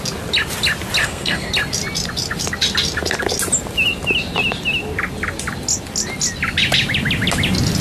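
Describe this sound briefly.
Several birds chirping and calling, with short rising whistles and a quick run of repeated notes.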